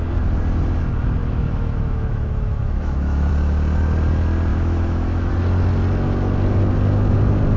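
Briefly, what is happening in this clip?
Honda CT125 Hunter Cub's 125 cc single-cylinder four-stroke engine and exhaust running while riding. Its pitch drops and climbs again a few times as the bike slows and picks up speed.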